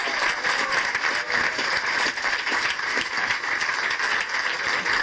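Audience applauding steadily, a dense patter of many hands clapping, with a few voices mixed in.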